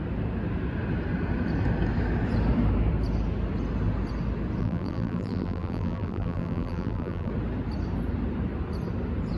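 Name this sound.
city ambience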